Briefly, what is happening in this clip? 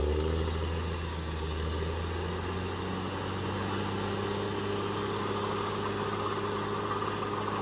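Truck-mounted borewell drilling rig's engine running steadily.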